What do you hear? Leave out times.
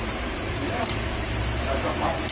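A few light clicks and taps as a smartphone's plastic back cover and loose display panel are handled on a rubber work mat, over a steady low hum.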